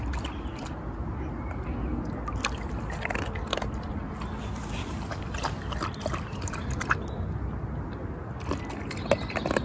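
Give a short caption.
Dog nosing and lapping in a plastic bowl of water while bobbing for sunken treats: small irregular splashes and clicks.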